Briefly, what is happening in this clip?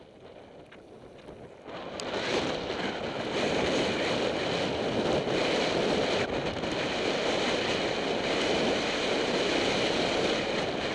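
Steady rushing of wind buffeting an action camera's microphone, mixed with mountain-bike tyres rolling over loose gravel as the bike moves along a stony track.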